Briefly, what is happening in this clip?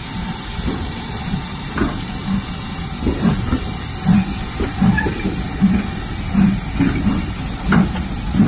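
Steam locomotive pulling away with a train: a steady hiss of steam.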